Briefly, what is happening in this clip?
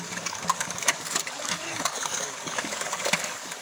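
A mass of live fish thrashing in a drawn seine net in shallow pond water, making a busy, irregular patter of sharp splashes.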